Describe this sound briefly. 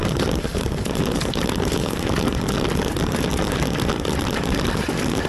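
Mountain bike ridden up a rocky climb, heard from a camera on the bike or rider: a steady low rumble of tyres and wind on the microphone, with a few sharp knocks as the bike strikes rocks.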